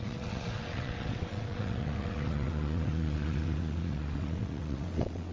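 Diesel freight locomotives running out of sight, a steady low drone of engine pitches that swells in the middle, with a sharp click about five seconds in.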